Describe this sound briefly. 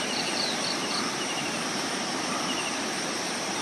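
River water rushing steadily over rocks, with a steady high insect drone on top and birds calling.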